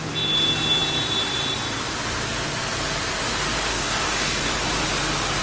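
Steady hiss of heavy rain and floodwater, with the low, steady hum of a tanker truck's diesel engine as it drives through the flooded street. A thin high tone sounds for about a second and a half near the start.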